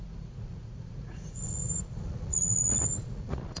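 Marker squeaking on a glass lightboard while a long horizontal line is drawn. It comes as two high-pitched squeals of about a second each, over a low steady hum.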